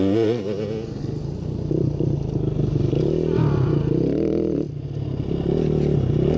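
Off-road dirt bike engines revving as the bikes ride past. The pitch rises and falls with the throttle, with a lull about four and a half seconds in and a bike accelerating hard near the end.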